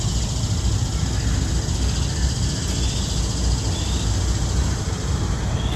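Steady chorus of insects, a continuous high buzz, over a low rumble, with a few faint short chirps.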